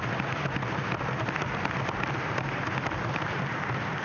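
Members of a legislative chamber applauding with a dense, steady patter of desk-thumping and clapping.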